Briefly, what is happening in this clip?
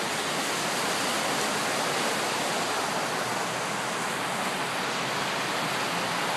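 A car driving through deep floodwater: a steady rush of water churned up by the wheels and sprayed against the car body.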